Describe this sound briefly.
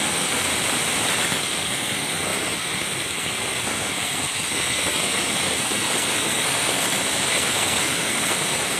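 Sawmill band saw running steadily, its blade cutting through balsa wood.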